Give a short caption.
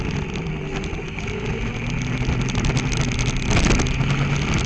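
Loud, steady mechanical running noise close to the microphone. A low hum rises and falls in pitch.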